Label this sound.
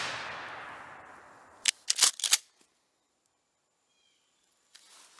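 shotgun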